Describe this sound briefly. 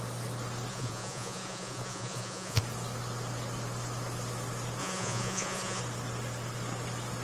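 Steady low hum from a reef aquarium's pump over a constant wash of circulating water, with a few sharp clicks.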